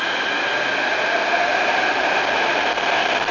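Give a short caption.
Line 5 Série 500 metro train pulling out of an underground station. It starts with a high electric whine that rises in pitch as it accelerates.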